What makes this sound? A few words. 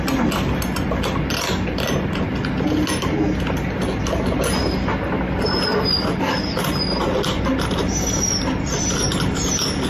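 animal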